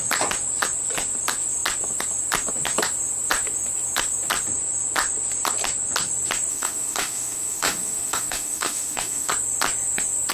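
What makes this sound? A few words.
chainsaw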